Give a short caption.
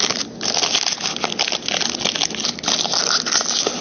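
A foil wrapper of a 2011 Bowman Platinum baseball card pack crinkling in irregular bursts as it is torn open and crumpled.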